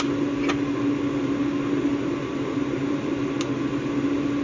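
Steady hum from a running appliance such as a microwave oven or fan, with a few faint ticks as a metal measuring spoon scoops glitter from a plastic jar.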